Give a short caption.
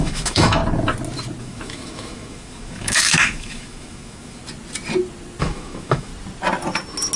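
Hand-tool handling at a steel bench vise.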